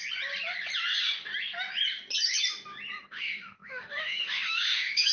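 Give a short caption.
Indian ringneck parakeet calls: a rapid, almost unbroken run of short, high, harsh calls.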